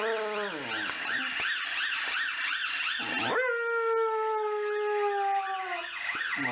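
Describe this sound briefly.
An emergency vehicle siren warbling fast up and down, with a Saluki howling along: two long howls.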